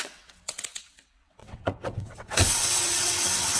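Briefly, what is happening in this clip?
Cordless drill-driver undoing the seat's mounting bolts, running in short bursts.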